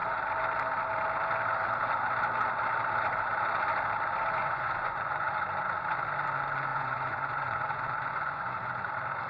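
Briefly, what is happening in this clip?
Off-road vehicle's engine running as it drives across loose sand, its pitch rising and falling several times with the throttle, over a steady rush of wind and driving noise.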